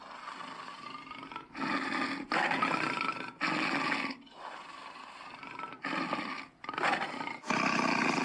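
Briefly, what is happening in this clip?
Leopard growling and roaring.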